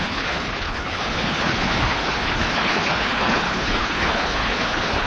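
Steady outdoor wash of wind and river water, an even rushing noise with no distinct events.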